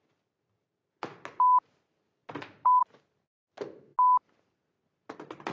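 Three short spoken fragments, each cut off by a brief steady censor bleep, with dead silence between them. Speech starts again near the end.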